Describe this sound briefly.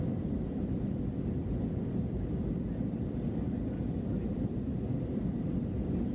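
Steady low rumble inside the cabin of an Airbus A319-112 climbing after take-off: its CFM56 engines and the air rushing past the fuselage, with no change in level.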